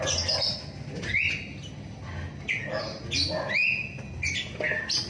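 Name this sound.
lovebird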